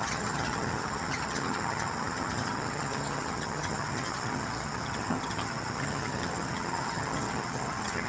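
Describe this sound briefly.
Insects trilling steadily and high in the background.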